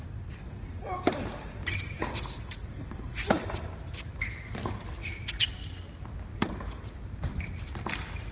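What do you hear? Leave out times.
Tennis rally on a hard court.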